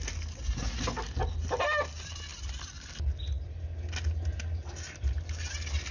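A chicken clucking once, about one and a half seconds in, over scattered clicks and scrapes of a small plastic toy monster truck being pushed over rocks.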